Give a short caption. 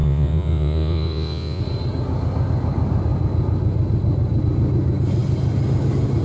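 Class 73 locomotive and two 'Thumper' diesel-electric multiple unit cars pulling away from a standstill and passing close by. A low, rhythmic diesel engine throb grows louder as the train gets under way.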